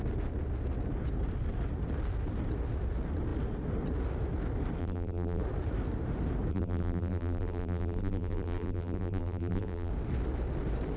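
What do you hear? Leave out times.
Wind buffeting a handlebar-mounted GoPro microphone on a road bike moving at about 25 to 28 mph: a steady, heavy low rumble.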